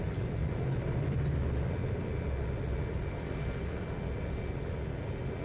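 Steady low background rumble, with a few faint light ticks over it.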